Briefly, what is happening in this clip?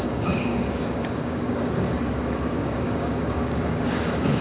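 A few sharp metallic clinks and knocks from hand work on the hydraulic filter housing of a concrete pump truck.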